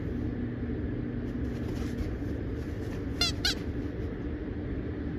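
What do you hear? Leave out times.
Poodle pawing and scratching at a padded dog cushion as it settles in, faint against a steady room hum.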